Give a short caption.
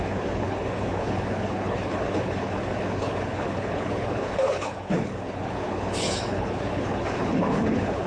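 Steady mechanical drone with a low hum from commercial dish-pit machinery and ventilation.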